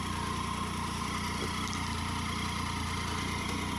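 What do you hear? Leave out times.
Triumph Tiger 800 XC's three-cylinder engine idling.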